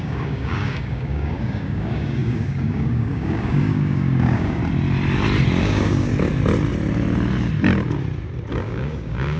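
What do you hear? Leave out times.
Motocross dirt bike engines revving and easing off as riders pass over the track, the pitch rising and falling with the throttle.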